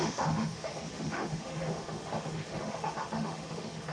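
Water bubbling and gurgling in a hookah's glass base through one long, unbroken draw on the hose. The speaker calls the draw a little restricted, which he puts down to the grapefruit bowl.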